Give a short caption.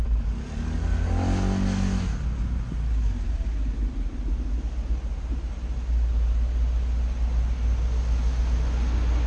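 Wind rumbling over the action camera mounted on a Honda SH 125i scooter, mixed with the scooter's single-cylinder engine and tyre noise while riding through city streets.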